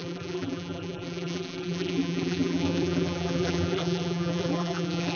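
A motor vehicle's engine running with a steady hum, growing louder about one and a half seconds in and easing off near the end.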